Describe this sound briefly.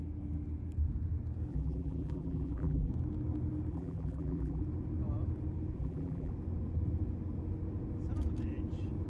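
Steady engine and tyre drone heard inside a car's cabin while cruising at highway speed, with faint, indistinct voices underneath.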